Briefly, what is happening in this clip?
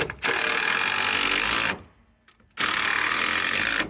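Cordless drill driving screws into wood, running in stop-start bursts: several short bursts.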